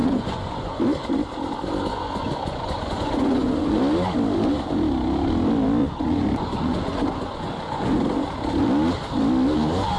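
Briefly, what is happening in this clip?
KTM two-stroke dirt bike engine being ridden hard, its revs rising and falling constantly as the throttle is worked on and off.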